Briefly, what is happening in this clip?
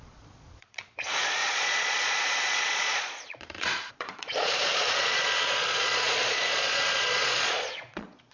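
Dyson V15 Detect cordless stick vacuum switched on and off again and again.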